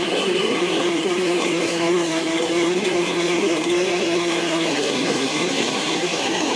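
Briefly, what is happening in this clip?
Radio-controlled 6x6 scale truck with a Scania-style cab running steadily as it crawls through mud and gravel. Its drive gives a continuous mechanical whine whose pitch rises and falls slightly with the throttle.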